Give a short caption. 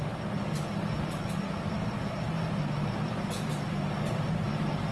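Steady low rumbling background noise with a few short, faint clicks now and then.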